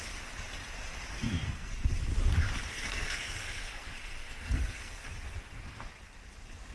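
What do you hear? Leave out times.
Whitewater rapids rushing and splashing around a kayak, heard close up from the paddler's head-mounted camera.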